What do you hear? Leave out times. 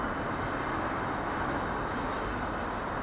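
Steady road traffic noise from cars passing on a busy city street, dipping briefly a few times.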